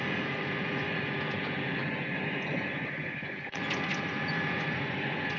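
A 360-horsepower tractor's engine running steadily while driving, heard from inside the cab as a steady hum.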